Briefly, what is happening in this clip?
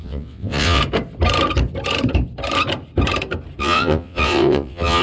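Ratchet chain load binder being cranked by hand.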